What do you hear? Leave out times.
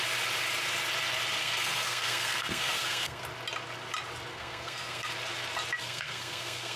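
Diced beef and vegetables sizzling in oil in a nonstick frying pan, stirred with a wooden spatula that taps and scrapes against the pan.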